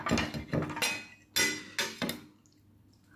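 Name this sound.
fork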